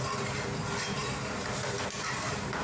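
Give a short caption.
Steady hum of the kitchen gas burner and extraction.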